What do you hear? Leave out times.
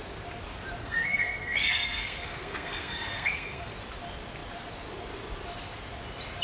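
Birds calling.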